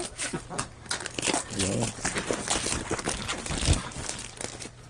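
Plastic wrapping on a new foam mattress crinkling and rustling as it is handled and pulled at, in many uneven crackles.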